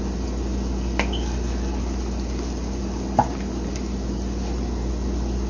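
Wooden spoon stirring a thick, simmering chicken curry in a pot, with a wet squishing of the sauce and a couple of light knocks of the spoon against the pot, about one and three seconds in, over a steady low hum.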